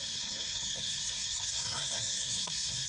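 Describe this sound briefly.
Steady, high insect chorus with a fine pulsing texture.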